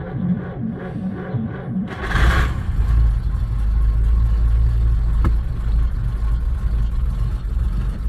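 1938 DeSoto's six-volt starter cranking the cold flathead six for about two and a half seconds until it catches with a brief rev, then the engine running steadily at a fast cold idle, heard from inside the cabin.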